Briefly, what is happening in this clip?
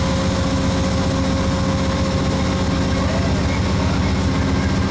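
Amtrak bilevel passenger cars rolling slowly past, with a steady low hum and wheel noise on the rails.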